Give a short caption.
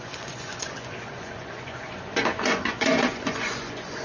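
Turntable cords being unwound by hand after a twist tie is undone.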